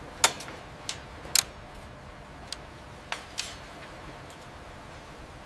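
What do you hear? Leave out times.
Construction-site ambience: a steady low rumble and hiss with sharp clicks or light metal taps at irregular intervals.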